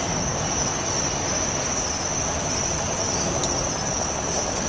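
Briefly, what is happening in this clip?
Crickets trilling at night in one steady, high-pitched tone, over a faint background hiss.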